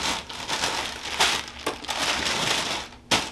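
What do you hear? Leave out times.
Paper headrest cover on a chiropractic table crinkling and rustling under the patient's head as his neck is massaged and moved.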